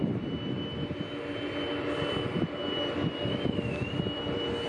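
Jet airliner engines running at an airport: a steady high whine over a low rumble, the whine wavering briefly in pitch a little past halfway.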